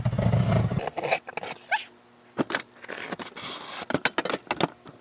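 Folding knife slicing through packing tape and corrugated cardboard on a shipping box: scratchy cuts and sharp clicks, with a short rising squeak about two seconds in. A low rumble of handling fills the first second.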